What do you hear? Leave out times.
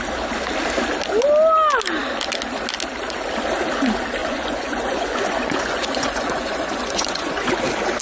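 Steady running-water noise, with small wet clicks and squelches as fingers work pearls out of a freshwater pearl mussel's flesh.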